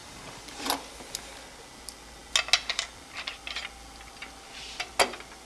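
Scattered light clicks and clinks of a metal turning tool being handled at a bench grinder: a knock about half a second in, a cluster of clicks around three to four seconds, and one sharper knock near the end.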